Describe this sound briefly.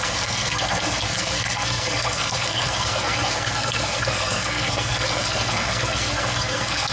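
Water running in an aquarium: a steady trickling and bubbling with fine crackles, over a low steady hum.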